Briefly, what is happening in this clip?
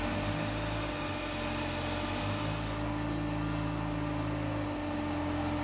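Concrete pipe making machine running.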